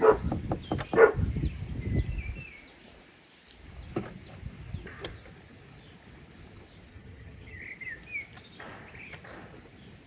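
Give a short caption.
A large knife cuts through raw beef on a wooden cutting board.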